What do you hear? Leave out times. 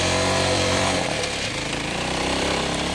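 TDR 300 dirt bike engine running under way on a rough track.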